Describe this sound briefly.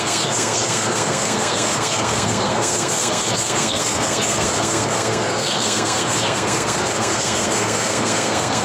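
Wood stain being rubbed onto a pine 2x4 board, a soft steady scratchy rubbing of the applicator along the grain. A single dull thump late on.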